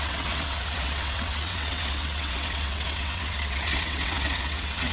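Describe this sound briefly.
Corded electric drill with a paddle mixer running steadily while churning wet cement slurry in a plastic bucket, a thin motor whine over a steady low hum.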